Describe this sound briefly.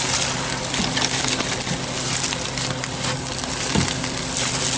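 Egg frying on a flat griddle pan, a steady sizzle.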